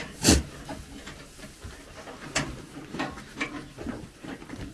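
Scattered clicks and knocks of wire and wood being handled as a wooden bar is wired onto a goat feeder basin, the loudest knock about half a second in.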